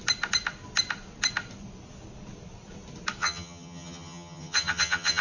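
Push-button keys on a weather station's display console clicking as they are pressed over and over, scrolling through the date setting. The clicks come singly and in quick runs of about three or four a second, with a dense run near the end.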